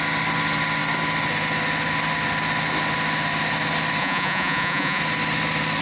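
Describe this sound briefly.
Rotary piling rig's engine and hydraulics running steadily with a constant whine while its kelly bar turns the auger down into the ground.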